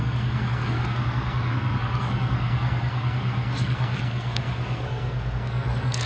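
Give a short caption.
A floor jack being pumped under a car.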